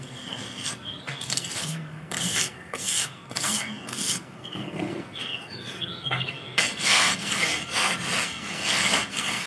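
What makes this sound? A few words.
plaster float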